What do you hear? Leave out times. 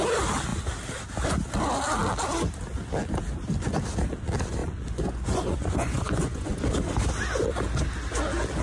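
A zipper on a tarp cover being pulled open in uneven tugs, with the tarp sheeting rustling as it is handled.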